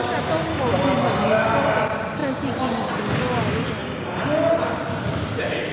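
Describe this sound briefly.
A basketball being dribbled on a hardwood gym floor in a large, echoing sports hall, with short high squeaks of sneakers on the wood.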